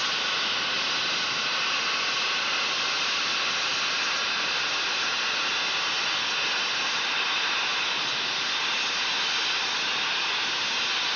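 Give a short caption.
Steam locomotive blowing off steam, a loud, steady hiss with no beat to it, as from safety valves lifting while the engine stands at the platform.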